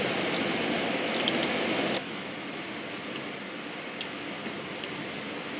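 A few light, scattered clicks from an Apple wireless keyboard and an Apple Magic Mouse, over a steady hiss of room noise that drops a little about one and a half seconds in.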